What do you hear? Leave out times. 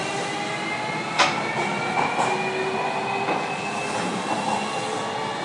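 Running noise inside a JR Kyushu 305 series electric train's motor car, its traction motor whine rising slowly in pitch as the train keeps gathering speed, over steady wheel and rail noise.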